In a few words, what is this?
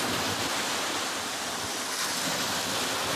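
ocean waves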